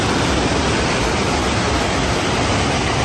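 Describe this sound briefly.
Loud, steady rush of river rapids, whitewater pouring over and between boulders.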